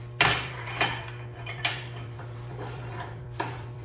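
Metal clinking and knocking as a steel part is handled and fitted at the chuck of a welding positioner: four sharp clinks, the first, about half a second in, the loudest, over a steady low hum.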